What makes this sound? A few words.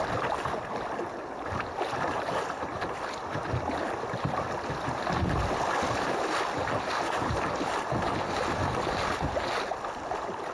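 kayak paddling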